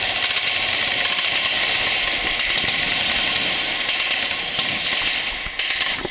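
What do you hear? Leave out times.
Many machine guns on the firing line shooting at once in long sustained bursts, a dense rapid stream of shots.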